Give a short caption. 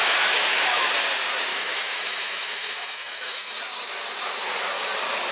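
Czech Railways class 854 diesel railcar and its coaches running past close by, with a steady rumbling rush and a steady high-pitched wheel squeal.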